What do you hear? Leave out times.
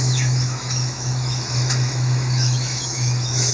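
A steady low hum throughout.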